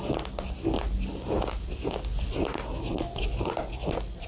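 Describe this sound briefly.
Uncooked white rice being chewed close to the microphone.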